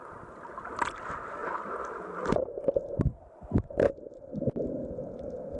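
Sea water splashing around a camera at the surface, then the camera plunges underwater about two seconds in with a few loud splashes and knocks. After that the sound turns dull and muffled underwater.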